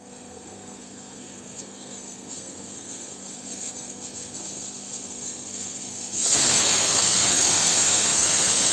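Hawkins pressure cooker building pressure with a faint hiss over a steady low hum. About six seconds in, the pressure weight lifts and a loud, steady hiss of escaping steam starts and keeps going: the cooker whistling as it reaches full pressure, one of the two whistles the rajma is cooked for.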